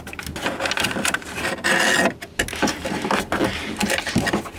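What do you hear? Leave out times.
Close-up clicks, taps and scrapes of plastic being handled as a braided USB cable is pressed into the cable clips of a mechanical keyboard's plastic bottom case.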